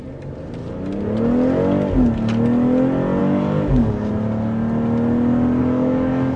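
BMW X3 M40i's turbocharged B58 inline-six accelerating hard in Sport Plus, its note climbing through the gears. The torque-converter automatic upshifts at about two and three and a half seconds in, each a quick drop in pitch, and there is another drop just before the end.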